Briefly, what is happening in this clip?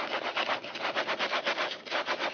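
Soapy kitchen sponge with a green scouring pad rubbed hard and fast between lathered hands in a basin of suds. It makes a rapid scratchy rubbing in about five bursts with short pauses between them.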